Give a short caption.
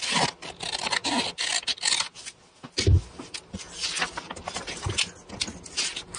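Scissors cutting through a sheet of paper in a run of short crisp snips.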